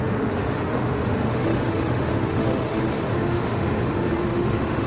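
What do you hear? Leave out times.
Meat frying in its juices in a black pot on a gas burner, with a steady sizzle and bubbling.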